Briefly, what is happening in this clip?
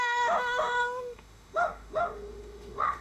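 A dog barking.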